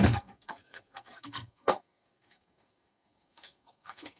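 Manual die-cutting machine being worked and its stack of cutting plates handled: a few sharp knocks and scrapes, a quiet gap partway through, then a few lighter clicks near the end.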